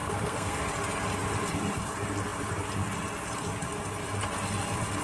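Steady low mechanical hum with a faint hiss over it, running evenly without a break.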